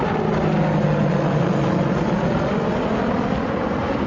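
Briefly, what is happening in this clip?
Apache attack helicopter's rotor and turbine engines running as it approaches and hovers.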